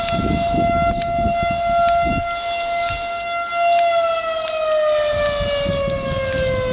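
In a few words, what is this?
siren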